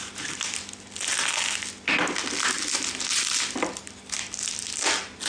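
Plastic bubble wrap crinkling and crackling as it is handled. Near the end come a few sharp snips as scissors cut into the wrap.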